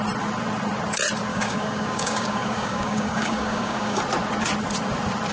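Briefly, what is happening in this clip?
Scattered knocks and clatter of tools being handled over a steady low hum.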